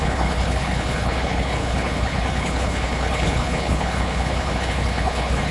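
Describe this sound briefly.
Diesel engine of a truck-mounted concrete pump running steadily under load.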